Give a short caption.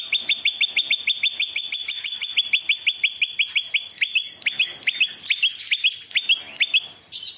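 Caged prenjak singing.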